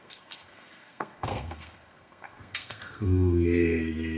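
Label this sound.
human voice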